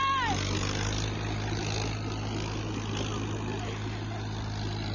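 Tractor engines running steadily under load as one tractor drags another. A loud, high held tone, like a shout or horn, cuts off about half a second in.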